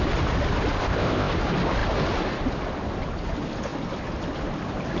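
Steady wind noise on the microphone over sea water washing against a rocky shore.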